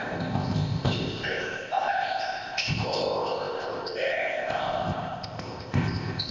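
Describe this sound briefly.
Basketball game on a hardwood gym floor: the ball bouncing and dribbling, short high squeaks of sneakers, and players' voices calling out, all echoing in the large hall.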